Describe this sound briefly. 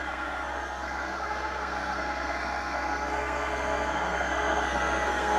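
Massey Ferguson 385 tractor's four-cylinder diesel engine running steadily under load while pulling a tine cultivator through ploughed soil. It grows steadily louder as the tractor comes closer.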